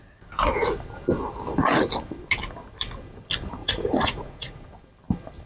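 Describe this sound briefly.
A person chewing mouthfuls of rice and soupy noodles close to the microphone, in irregular bursts, with sharp clicks of a metal spoon against the plate and a few brief hissing sounds.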